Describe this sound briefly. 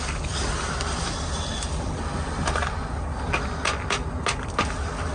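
A rooster pecking grain off a hand-held plastic lid.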